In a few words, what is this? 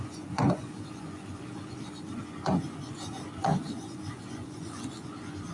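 board writing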